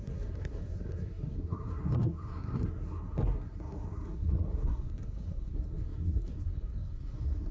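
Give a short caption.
Stray tabby cat purring close up as it is stroked, a steady low rumble.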